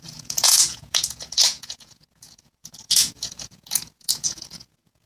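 Hands squeezing and pulling a stiff, hard glitter slime, making a string of short, sharp clicks and crackling pops at irregular intervals.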